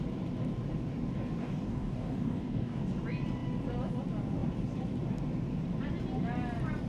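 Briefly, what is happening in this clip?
Interior of a Metro-North Comet V commuter coach rolling along: a steady, dense low rumble of the moving car with scattered clicks and knocks from the running gear.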